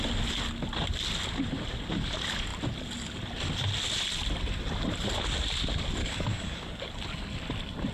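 Wind buffeting the microphone over choppy sea, with water splashing and slapping in short irregular bursts.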